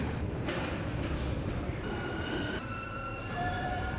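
Paris Métro train moving alongside the platform: a dense rumble of wheels on rails, joined about halfway through by a high electric whine that steps down in pitch.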